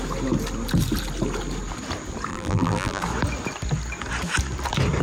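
Double-bladed paddles dipping and splashing in calm water as two people paddle a tandem kayak, with irregular splashes and knocks, the loudest about a second in and again near the end.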